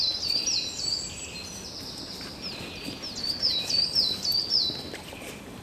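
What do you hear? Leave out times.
Small songbirds singing.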